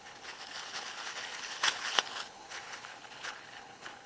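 White plastic mailer bag crinkling as hands handle it to open it, soft rustling with two sharp crackles about two seconds in.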